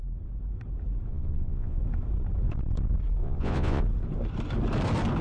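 A car's steady low rumble, with louder rushing noise swelling about three and a half seconds in and again a second later, and scattered sharp clicks.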